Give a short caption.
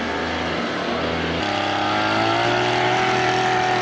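Small engine of a backpack power sprayer running steadily while spraying disinfectant.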